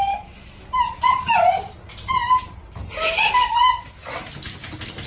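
Small fluffy dog whining in a string of short, high calls that bend up and down in pitch, fading out about three and a half seconds in.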